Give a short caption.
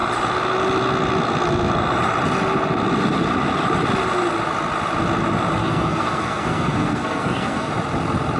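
Tractor engine running hard under load.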